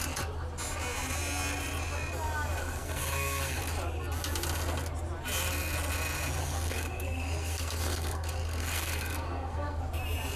sea room, Novigrad, Croatia - moody tales
built in closet, open windows
13 July